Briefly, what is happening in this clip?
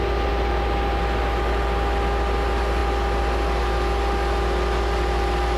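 Diesel engines of a concrete pump and ready-mix truck running steadily at the pump's hopper while concrete is discharged.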